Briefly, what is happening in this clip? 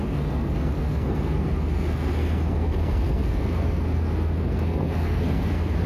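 Steady low engine and road rumble of a moving vehicle, heard from inside its cabin.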